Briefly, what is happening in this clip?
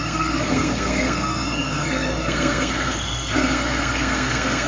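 Lulzbot TAZ 3 3D printer running a print: its stepper motors whine in short arcs that rise and fall in pitch as the print head and bed move, over a steady hum.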